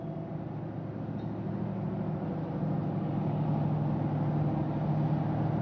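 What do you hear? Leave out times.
Crew boat's Detroit Diesel engines running steadily.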